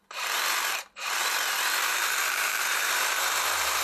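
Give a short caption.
Milwaukee M18 Fuel cordless reciprocating saw (Sawzall) run free in the hand, not cutting.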